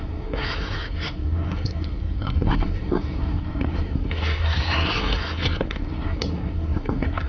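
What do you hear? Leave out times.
Close-miked eating sounds of yogurt: wet mouth noises and clicks, with a plastic spoon scraping in the plastic cup.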